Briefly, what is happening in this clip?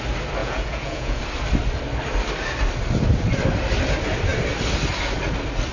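Freight train's covered hopper cars rolling steadily past, their steel wheels rumbling and clacking on the rails.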